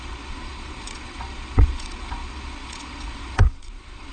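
Rear brake caliper piston being wound back in with a wind-back tool: a few faint metal clicks and two short, loud knocks, one just under two seconds in and the other about two seconds later.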